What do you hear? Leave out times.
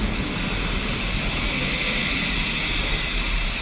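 Polybahn cable-hauled funicular car running on its rails, a steady rumble and hiss, as it pulls into the upper station.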